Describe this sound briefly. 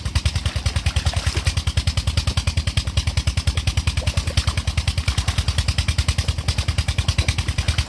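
Chinese 16-horsepower 'Peter' single-cylinder diesel engine running a tube well pump, thumping steadily and rapidly.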